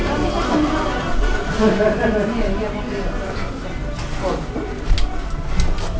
cedynia, osinów dolny: market hall - the city, the country & me: soundwalk through market hall
binaural soundwalk through market hall with numerous shops, cafes etc.
the city, the country & me: may 10, 2014